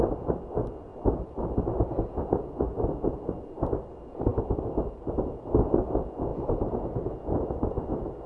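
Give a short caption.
Loud, continuous rumbling noise that starts abruptly and fluctuates without a break, with a faint steady high whine above it.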